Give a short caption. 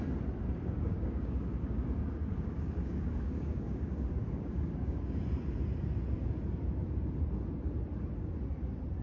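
Seoul Subway Line 1 electric multiple unit pulling into the platform: a steady low rumble of wheels and motors.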